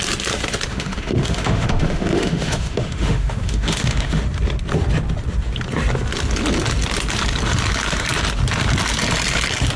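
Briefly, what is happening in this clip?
Crinkling and rustling as the backing film is peeled off a self-adhesive Armaflex foam rubber sheet and the sheet is worked by hand into a van's sheet-metal wall panel, with occasional light thunks against the panel.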